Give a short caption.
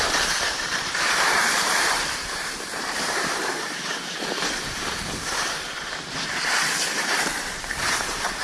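Skis hissing and scraping over packed snow, a rushing noise that swells and eases, with wind buffeting the microphone in low rumbles.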